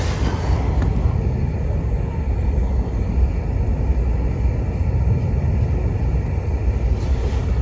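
Jetboil Zip gas burner running steadily under its pot, turned up to full flame. A brief rustle in the first second.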